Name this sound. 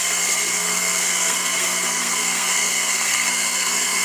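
blender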